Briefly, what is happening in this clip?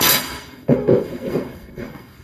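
Cutlery and dishes clattering in a kitchen: about seven irregular knocks and clinks as utensils and bowls are handled and set down, some leaving a short ring.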